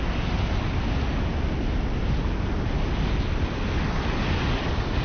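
Ocean surf washing in and breaking on the beach, with strong wind buffeting the microphone in a loud, steady rumble.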